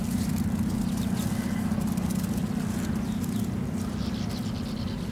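A steady low drone with a faint hiss over it.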